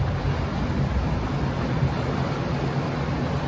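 Steady rushing of a flooded river's turbulent water, with a low rumble of wind on the microphone.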